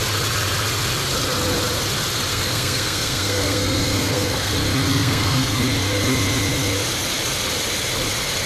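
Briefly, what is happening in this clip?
DeWalt XR cordless jigsaw cutting through a softwood board, its blade sawing out the waste of a dovetail joint with a steady, loud buzz.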